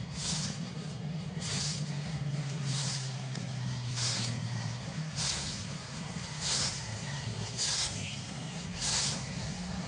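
A long-handled daatar blade is swung through berseem clover fodder, each stroke a sharp swish. About nine strokes come at an even pace, roughly one every second and a quarter, over a steady low drone.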